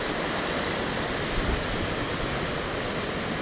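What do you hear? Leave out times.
Steady rushing water, with a few brief low bumps.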